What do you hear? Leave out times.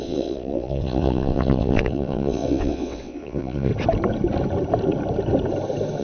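Scuba breathing through a regulator, heard underwater: a short hiss on each inhale.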